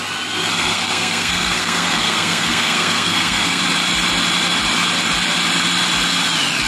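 Electric mini food chopper running steadily, its blades whirring through onion, garlic and candlenuts with a little oil to grind them into a smooth spice paste. A high whine in the motor drops in pitch near the end.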